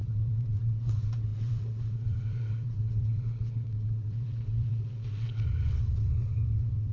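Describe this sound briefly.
A steady low hum with an uneven rumble beneath it, like a motor or appliance running.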